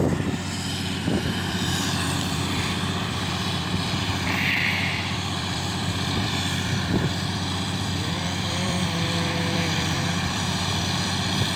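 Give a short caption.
Truck-mounted water well drilling rig running with a steady engine drone, and a few brief knocks now and then.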